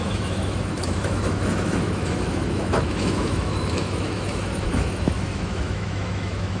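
Steady street-traffic noise with a constant low engine hum, a few faint clicks over it.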